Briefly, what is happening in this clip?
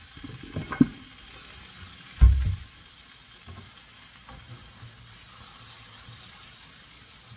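Cooking sounds at the stove: mushrooms sizzling faintly in a skillet.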